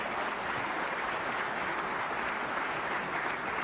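Large audience applauding strongly, a steady, dense clapping.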